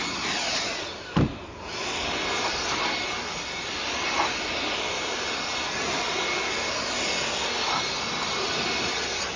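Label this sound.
blower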